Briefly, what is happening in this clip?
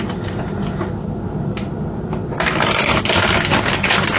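Plastic zipper-top freezer bag crinkling and rustling as raw beef pieces are pushed into it and the bag is handled, as dense, irregular crackles.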